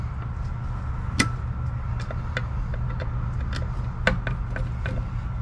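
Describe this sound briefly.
Scattered light clicks and taps of metal hardware as the kayak's motor bracket and its bolts are handled and tightened, over a steady low rumble.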